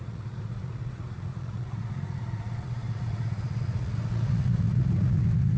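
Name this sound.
traffic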